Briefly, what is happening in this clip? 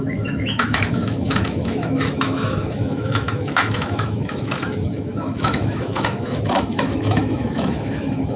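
Scissors snipping through embroidered lace along its border: a run of quiet, irregular short snips and clicks.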